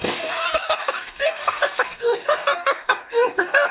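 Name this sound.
laughter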